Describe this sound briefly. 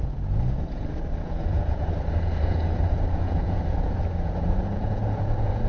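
Outboard motor of an inflatable coach boat running at low speed.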